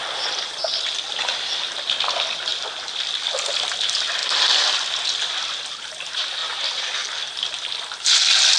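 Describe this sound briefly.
African elephants drinking at a waterhole: water trickling and splashing as they draw it up and spray it from their trunks.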